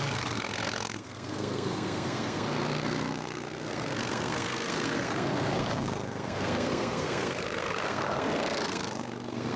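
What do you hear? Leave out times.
A steady stream of cruiser motorcycles and motorcycle trikes riding past one after another, their engines running together in a loud, unbroken sound.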